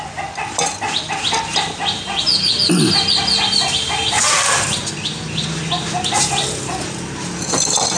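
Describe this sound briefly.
Chickens clucking in the background.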